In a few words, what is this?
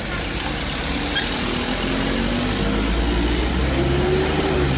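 rooster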